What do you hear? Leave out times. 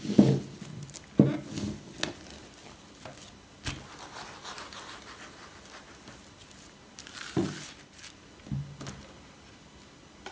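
Plastic cling film crinkling and rustling as hands smooth it flat over a wooden table, with a few soft knocks on the tabletop.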